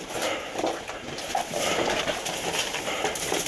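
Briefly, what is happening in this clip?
Irregular footsteps with knocks and rattles of carried gear as people in tactical kit move through a building and up to a doorway.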